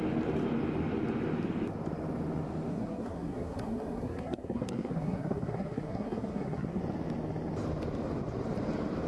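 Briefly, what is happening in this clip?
Jet aircraft engines running on the flight line.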